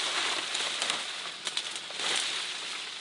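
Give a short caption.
Forest ambience with faint high chirping.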